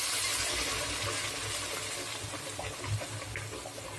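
Water poured into a hot pot of rice for pulao. It hisses loudly at first, then dies down within about a second to a softer splashing stream with scattered small pops as the pot fills.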